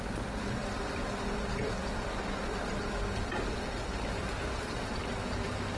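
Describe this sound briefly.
Lokma dough rings deep-frying in hot oil in a pan: a steady sizzle and bubbling.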